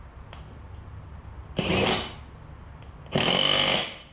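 Handheld power tool run in three short bursts on a lawn tractor's mower deck spindle: a brief one about two seconds in, then two longer ones near the end.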